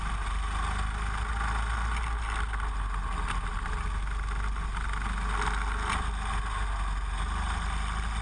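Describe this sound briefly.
Racing kart engine running hard at speed, its note rising and falling with throttle through the corners, with heavy wind rumble on the onboard microphone.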